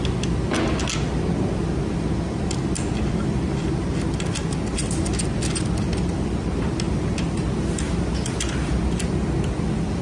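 Irregular small metallic clicks and taps of a No. 5 hex key fitting into and turning the screws that fasten a microscope head to its C-arm, over a steady low background hum.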